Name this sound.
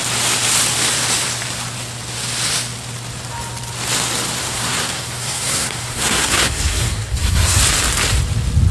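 plastic mulch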